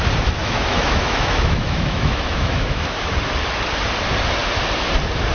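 Small waves washing onto a sandy beach and rocky shore, swelling and easing every couple of seconds, with wind rumbling on the microphone.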